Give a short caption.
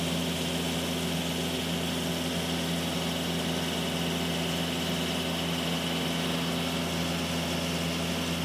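Tracked skid-steer loader's engine running steadily while it powers an auger attachment drilling a pier hole.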